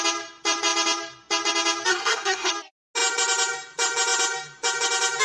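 Bus horn sounding a short tune: two long blasts, then a quick run of changing notes. After a brief pause about two and a half seconds in, the same phrase repeats.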